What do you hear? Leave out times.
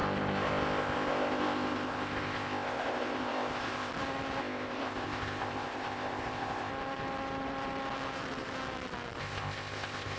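RC T-28 model airplane's motor and propeller running steadily, heard from the onboard camera.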